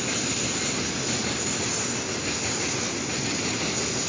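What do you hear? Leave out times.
Heavy tank-car freight train rolling past: a steady loud rumble of steel wheels on rails, with wheel clacks and a few brief high squeals.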